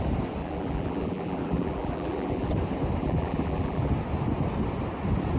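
Wind noise on the microphone, rising and falling, over the steady wash of ocean surf breaking on a beach.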